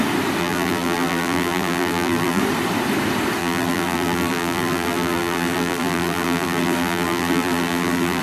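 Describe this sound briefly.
Shallow rocky river flowing over stones and small rapids: a steady, even rush of water.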